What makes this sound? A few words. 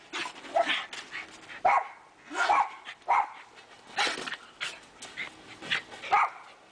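dog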